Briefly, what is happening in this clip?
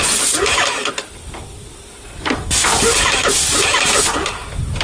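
Cheap electric airless paint sprayer spraying: a loud hiss with a fast pulsing from the pump.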